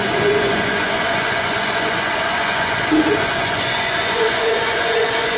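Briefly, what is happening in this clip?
CNC router spindle running with its carving bit cutting relief into solid wood.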